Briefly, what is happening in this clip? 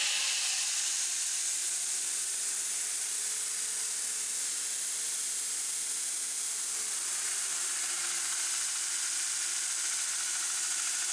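Belt grinder rough grinding a steel knife guard against its abrasive belt.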